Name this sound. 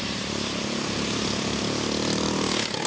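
lawn mower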